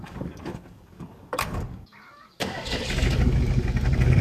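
Old Jeep pickup truck: a door thumps shut about one and a half seconds in, and a second later the engine catches and keeps running steadily and loudly.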